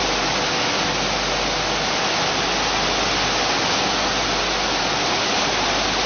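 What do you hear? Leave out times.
Steady loud roar of a running roller flour mill's machinery, with a faint steady hum under it.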